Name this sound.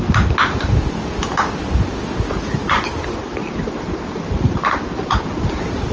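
clicks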